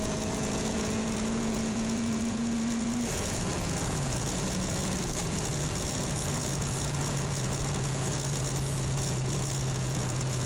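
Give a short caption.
Acura RSX Type-S's 2.0-litre four-cylinder engine under hard acceleration, heard from inside the cabin.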